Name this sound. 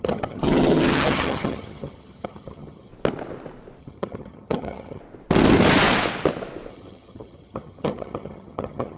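fireworks cake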